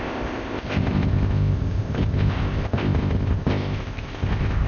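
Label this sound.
gunfire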